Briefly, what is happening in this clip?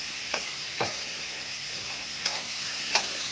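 Chopped vegetables sizzling in hot oil in a steel kadhai, with a steady hiss. A slotted metal spoon stirring them clicks and scrapes against the pan now and then.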